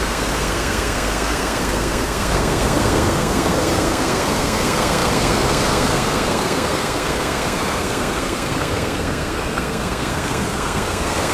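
Steady, even wash of surf breaking on a sandy beach, mixed with wind noise.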